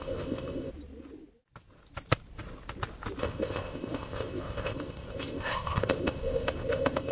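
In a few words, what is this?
dove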